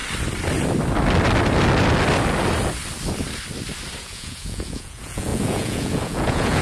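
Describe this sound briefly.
Wind rushing over the microphone of a camera moving down a ski slope, mixed with the hiss of a board or skis scraping over packed snow.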